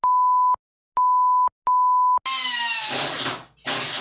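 Three short bleep tones, each half a second at one steady pitch and cut off sharply, edited into the sound track. Then, about two and a half seconds in, a power tool cutting into the sheet-metal cabinet side in two loud bursts with a shrill hiss and a whine that drops at first and then holds.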